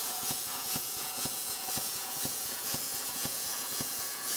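ESAB Cutmaster 70+ plasma torch cutting across expanded metal mesh: a loud, steady air-plasma hiss with regular ticks about twice a second, cutting off sharply near the end as the trigger is released. The torch is in expanded metal mode, restarting its arc each time it meets the mesh on one trigger pull.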